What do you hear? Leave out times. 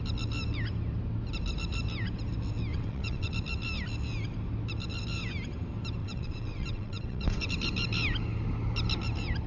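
Red-wattled lapwing giving its alarm call.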